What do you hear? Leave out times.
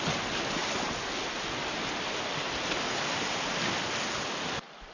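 Rushing whitewater of a small flood-swollen creek churning around the nose of a stand-up paddleboard, loud and steady.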